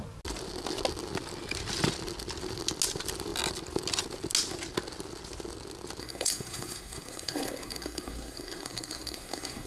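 Small wood fire being kindled in a stove: dry grass and twigs rustle and crackle as they are fed in, with three sharp loud cracks a second or two apart in the middle.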